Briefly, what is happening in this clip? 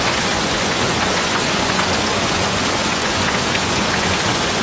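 Gentle rain falling steadily, an even hiss with a fine patter of drops.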